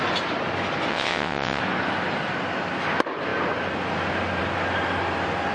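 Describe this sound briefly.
Jet airliner engines running.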